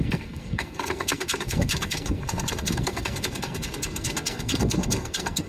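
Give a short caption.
A two-handled blade shaving bark and wood off a clamped walking-stick blank in repeated scraping strokes, each a quick run of crackles as the shaving peels off.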